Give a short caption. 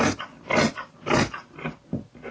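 Fabric scissors cutting through a strip of black fabric on a cutting table.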